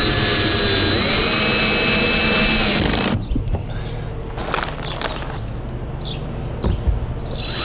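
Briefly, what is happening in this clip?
Cordless drill driving screws through the fan's mounting flange into the RV roof: several runs of motor whine, each rising in pitch as it spins up.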